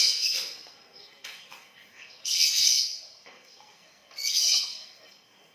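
Twelve-day-old lovebird chick calling with raspy squawks: three calls, about two seconds apart.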